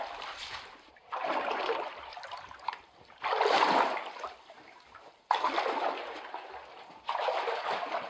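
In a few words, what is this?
wading footsteps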